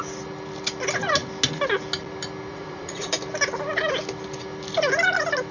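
A cat meowing several times in drawn-out calls that bend up and down in pitch, the loudest near the end, over scattered clinks of a utensil against a metal pan.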